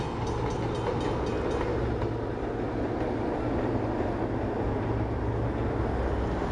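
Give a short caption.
Passenger train passing a grade crossing, its coach wheels clicking rapidly over the rail joints.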